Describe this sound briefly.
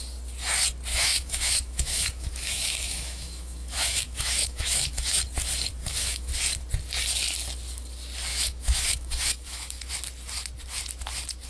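Spatula scraping and mashing softened butter against a glass bowl, creaming it with sugar.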